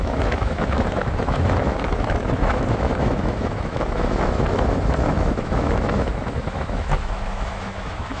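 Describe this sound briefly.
Wind buffeting the microphone, crackling and rumbling over the steady road and engine noise of a moving car.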